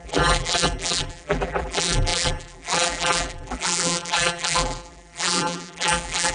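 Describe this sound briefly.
Makita cordless impact driver hammering out the screws of a car's plastic underbody tray, in a string of short bursts with brief pauses between screws.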